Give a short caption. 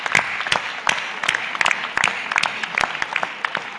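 Applause from a crowd.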